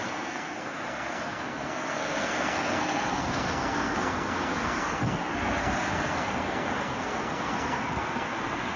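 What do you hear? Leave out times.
Steady running noise of a moving tram heard from inside the car, with road traffic passing alongside.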